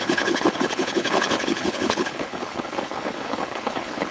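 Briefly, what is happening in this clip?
A large MXIII bushcraft knife chopping into dead candeia wood.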